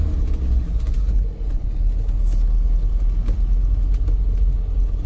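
Car driving, its engine and road noise making a steady low rumble heard from inside the cabin. A deeper engine hum eases off about half a second in, and there are a few faint clicks.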